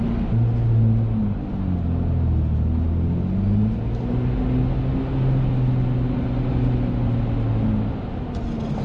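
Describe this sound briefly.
Toyota 80 series LandCruiser driving on a dirt track: the engine's drone rises and falls several times as it changes speed, over a steady rush of tyre and road noise.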